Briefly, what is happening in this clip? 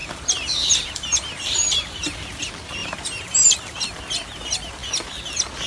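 Nestling songbirds begging.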